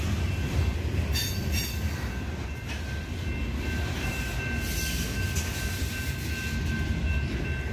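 Freight cars of a Union Pacific train rolling past at close range: a steady rumble of steel wheels on the rail with a few clacks, and a thin, steady wheel squeal that grows stronger about halfway through.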